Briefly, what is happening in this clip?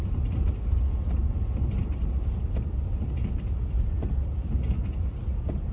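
Steady road noise inside a moving car.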